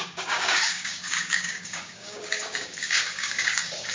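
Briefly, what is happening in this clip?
Small metal objects jingling and clinking in a fast, uneven run of light clicks, as with keys being handled.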